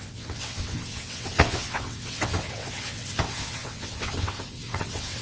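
Wet squelching and slapping of sliced raw beef being hand-mixed with marinade in a disposable aluminium foil pan, with irregular clicks and crinkles from the foil and the plastic glove.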